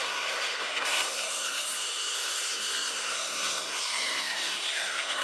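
Circular saw running as it cuts around a cardboard concrete forming tube. The pitch of its motor whine falls and rises as the load on the blade changes.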